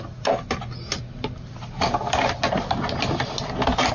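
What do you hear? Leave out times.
Irregular light clicks and taps from handling die-cutting plates, a steel die and cut cardstock pieces.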